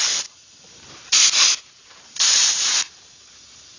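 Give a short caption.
Airbrush spraying paint.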